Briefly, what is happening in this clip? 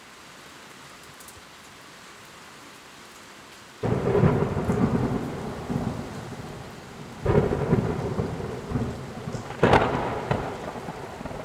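Steady rain falling.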